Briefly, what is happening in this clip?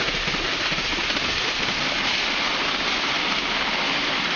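Electric passenger train passing through a station at speed.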